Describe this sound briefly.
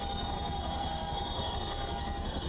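Chinook tandem-rotor helicopter in flight, heard from inside its cargo bay with the rear ramp open: a loud, steady din of rotors and twin turbine engines with steady high whining tones over it.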